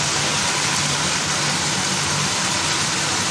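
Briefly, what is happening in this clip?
Tofu and green beans sizzling as they are stir-fried in a wok.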